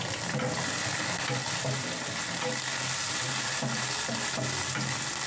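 Chopped onion and other aromatics sizzling in hot oil in a wok while a wooden spatula stirs them, with scattered scrapes and taps of the spatula against the pan. This is the sauté (gisa) of the aromatics that starts the dish.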